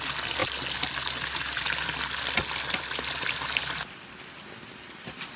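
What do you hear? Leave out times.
Water pouring and trickling steadily, starting and stopping abruptly, with a few sharp knocks in between.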